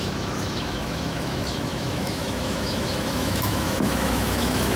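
Steady low rumble of passing road traffic, with a single sharp knock about four seconds in.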